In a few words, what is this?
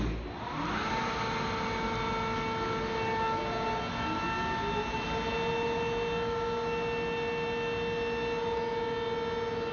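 machine motor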